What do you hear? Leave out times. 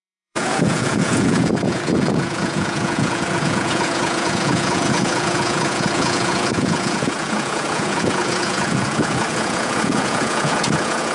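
Wheel loader's diesel engine running steadily as the machine moves on the verge, starting a moment in.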